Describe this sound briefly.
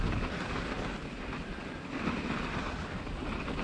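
Bicycle ridden over a snow-covered track: a steady rushing rumble of tyres in snow and air over the microphone, growing slightly louder.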